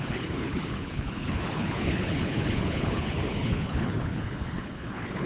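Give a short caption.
Heavy surf breaking on a sand beach: a continuous wash of foam and backwash.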